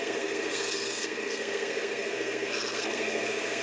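Bandsaw running with a steady hum while its blade cuts through a piece of wood, the cutting hiss getting brighter about a second in and again near three seconds.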